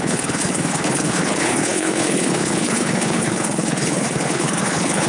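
Engine of a 40% scale Yak-54 radio-controlled aerobatic plane idling steadily on the ground with its propeller turning, with a slight rise and fall in pitch about two seconds in.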